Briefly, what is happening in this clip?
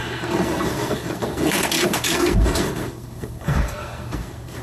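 Bedding rustling with scattered knocks and thumps as a person throws off a comforter and gets out of bed.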